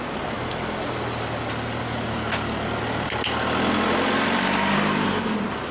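A motor vehicle's engine running as it passes along the street, its hum building and then fading away near the end. A sharp double click cuts through about halfway, after a fainter click.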